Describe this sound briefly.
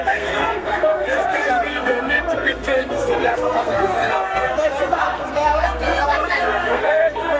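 Many voices talking over one another at once: a crowd's chatter, loud and continuous.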